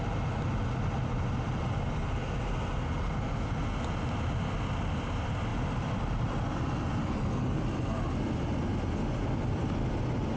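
Steady low drone of a car driving along a paved road, heard from inside the cabin.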